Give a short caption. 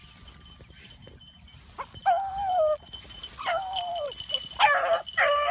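Beagles baying on a rabbit's scent trail.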